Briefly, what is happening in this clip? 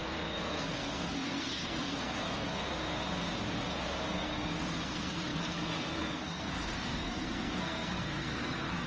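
Tractor diesel engine running steadily under load, driving a Baumalight CP560 four-blade rotary brush cutter through brush and small trees.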